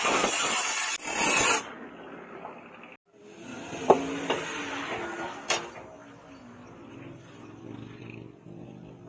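Angle grinder with a flap disc grinding a leaf-spring steel machete blade, stopping abruptly about two seconds in. Then a few light metal knocks as the blade is set into a clamp on a wooden bench, over a faint low hum.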